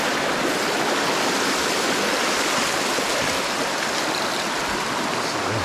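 Shallow, rocky forest creek rushing steadily over stones in a riffle: an even, unbroken rush of water.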